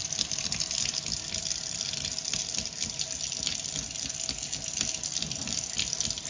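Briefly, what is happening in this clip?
Kitchen tap running steadily in a thin stream into the sink, a continuous even splashing hiss.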